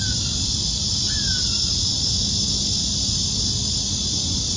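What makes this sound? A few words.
insects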